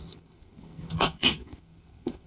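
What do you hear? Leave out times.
Paper rustling and handling of a journal page, with several sharp clicks.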